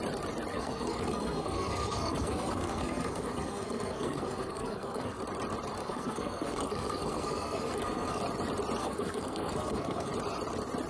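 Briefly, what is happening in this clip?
Traxxas Stampede RC monster truck driving along a paved road, heard from a camera mounted on its body.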